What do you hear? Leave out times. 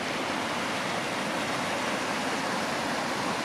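A steady, unbroken rushing noise with no pauses or changes, like a stream or waterfall.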